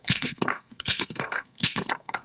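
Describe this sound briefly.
Pages of a large paper book being flipped in quick succession: a string of short, irregular paper rustles and flaps as the pages are turned in search of one.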